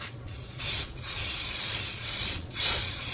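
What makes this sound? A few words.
cooking spray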